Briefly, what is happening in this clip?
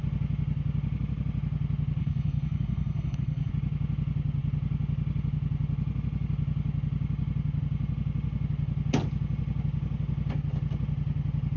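Honda Pioneer 1000 side-by-side's 999 cc parallel-twin engine running through a loud home-made exhaust with a Cherry Bomb muffler: it idles steadily for about half the time.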